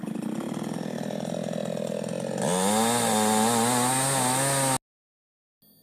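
Chainsaw running, then opened up to full throttle about two seconds in, its pitch wavering as it bites into wood. It cuts off abruptly about four and a half seconds in.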